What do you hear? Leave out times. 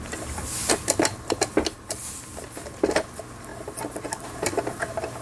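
Lion Line 17 household sewing machine, a Janome-built model, running: a steady motor hum with irregular clicking and rattling from the mechanism. Its gearbox was broken by heavy use in a commercial shop.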